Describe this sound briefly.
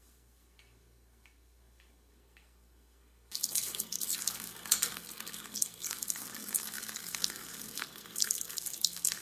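Low steady room hum.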